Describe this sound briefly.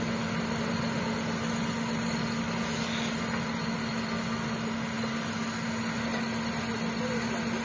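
Diesel engines of JCB backhoe loaders running during a heavy recovery job.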